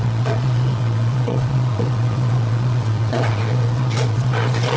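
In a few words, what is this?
safety razor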